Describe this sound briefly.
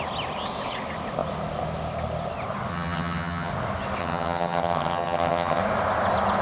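Distant Audi Q7 3.0 TDI V6 diesel SUV driving fast on a gravel road, its engine and tyre noise growing steadily louder as it approaches.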